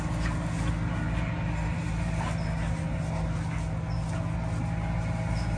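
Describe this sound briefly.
A golden retriever puppy and a small black puppy play-wrestling quietly, with soft whimpers and scattered rustles, over a steady low mechanical hum.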